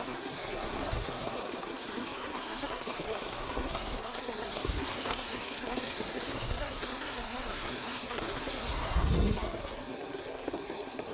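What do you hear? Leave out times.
Small stream running steadily into a shallow stone-walled pool, a continuous trickle of water.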